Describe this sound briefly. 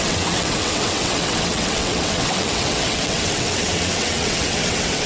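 Steady rushing of a waterfall pouring over rock into a deep plunge pool, filmed close.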